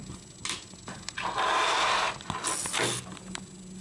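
Hands handling small parts on a wooden tabletop: a few light clicks, then a rustling scrape lasting about a second and a half, ending in a short sharper hiss.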